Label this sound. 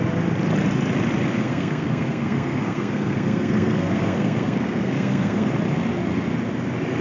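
engine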